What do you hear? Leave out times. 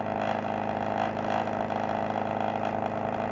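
Homemade pulse-motor generator (two magnet rotors spinning past coils) running with a steady machine hum of several tones.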